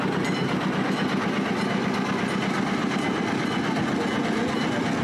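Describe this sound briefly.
Engine of a small narrow-gauge diesel locomotive running loud and steady, with a rapid even pulse, as the locomotive rolls slowly past close by.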